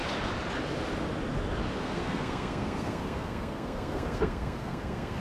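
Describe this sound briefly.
Ocean surf breaking and washing up a beach in a steady rush, with wind buffeting the microphone.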